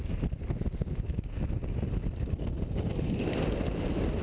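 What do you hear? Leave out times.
Wind buffeting a helmet camera's microphone under an open parachute canopy.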